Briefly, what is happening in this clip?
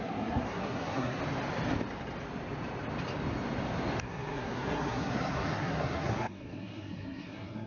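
Vintage tram passing close on street track: a loud rumble of wheels on rails with a low steady hum and a few sharp clicks over the rail joints.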